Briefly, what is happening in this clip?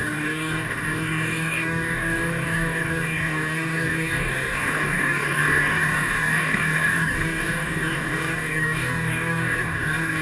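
Snowmobile engine running under way, its pitch rising and falling as the throttle is worked.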